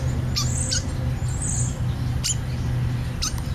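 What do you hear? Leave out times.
Starlings calling: many short, high chirps and whistles from several birds, over a steady low hum.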